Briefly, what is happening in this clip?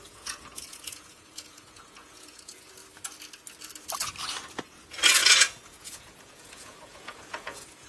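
Hand tools and metal parts clinking and rattling on a lathe's bed and chip tray during assembly work.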